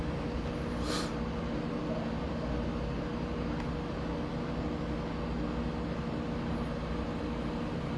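Steady low background hum holding several unchanging low tones, with a brief hiss about a second in.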